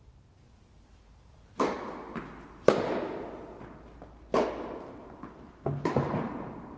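Tennis ball being struck by rackets and bouncing on the court during a rally: a series of sharp pops starting about one and a half seconds in, roughly one to one and a half seconds apart, each echoing in the large indoor tennis hall.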